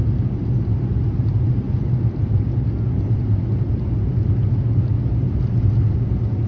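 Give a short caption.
Jet airliner cabin noise while the aircraft rolls on the ground: a steady low rumble of engines and wheels heard from inside at a window seat.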